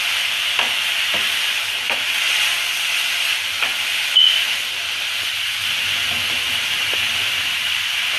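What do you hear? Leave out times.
Freshly grated carrots sizzling in ghee in a nonstick frying pan while a spatula stirs them, with a steady frying hiss and scattered short taps and scrapes of the spatula against the pan.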